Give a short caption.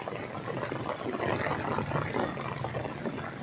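Heavy rain falling, a dense steady hiss of many small drop impacts.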